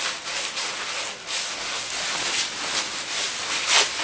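Paper towel faintly rustling and rubbing over a copper pipe and its clip-on solder repair patch as excess flux is wiped off, with a slightly louder rub near the end.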